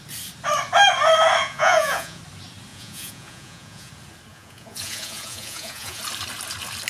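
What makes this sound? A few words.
rooster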